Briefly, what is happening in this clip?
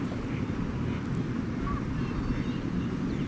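Outdoor ambience.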